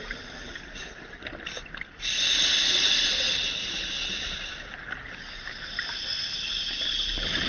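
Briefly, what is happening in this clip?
Scuba diver breathing through a demand regulator underwater.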